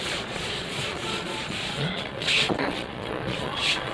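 Wooden-backed chalkboard duster rubbing back and forth across a chalkboard, wiping off chalk writing: a steady scrubbing, with a couple of louder strokes a little after two seconds in.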